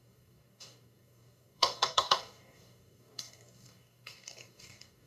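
A small dye measuring spoon tapped sharply four times in quick succession, knocking powdered acid dye out onto the fiber, followed by a few lighter clicks and taps.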